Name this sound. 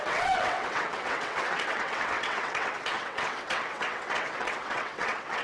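audience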